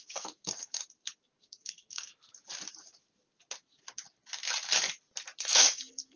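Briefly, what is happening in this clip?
Adhesive-backed Velcro strips being handled, torn and peeled.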